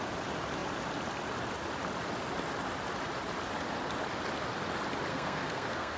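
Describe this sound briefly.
Mountain stream rushing and splashing over boulders and stones, a steady rush of water.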